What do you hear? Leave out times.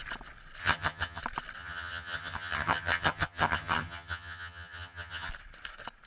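Mountain bike rattling and clattering down a rough, rocky trail, with many sharp knocks from the wheels hitting rocks and the bike's parts shaking.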